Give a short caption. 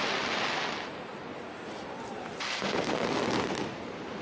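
Fireworks display going off.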